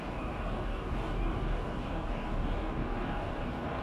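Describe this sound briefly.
Jet aircraft engines running across the airfield.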